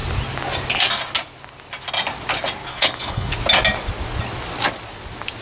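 Steel chains and trailer hitch hardware jangling and clinking as they are handled during unhitching, in several short rattling bursts about half a second in, near the middle and about four and a half seconds in.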